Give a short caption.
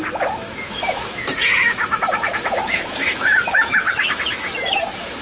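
Lesser prairie chickens calling on a lek: a low wavering display note, short clucking calls and two spells of rapid chattering cackles.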